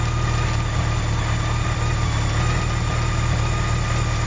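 1986 BMW K100's one-litre, four-cylinder engine idling steadily on the stand.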